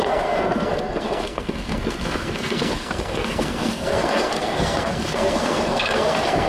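Mountain bike rolling over rough, overgrown ground: tyres running through undergrowth and twigs, with plants brushing against the bike and frequent small knocks and rattles.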